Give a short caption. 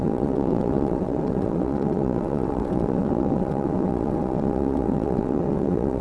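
Steady engine and tyre hum of a car driving, heard from inside the cabin.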